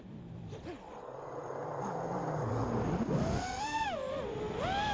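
FPV quadcopter's brushless motors and props whining, heard from the GoPro mounted on the quad, the pitch rising and falling with the throttle. The whine drops away sharply just after the start, leaving a rushing noise, then climbs back about three and a half seconds in and swings up and down again.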